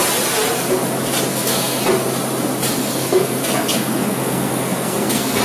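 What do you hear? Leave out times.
Steel shot pouring through a vibrating sorting screen, a steady hiss over a low machine hum.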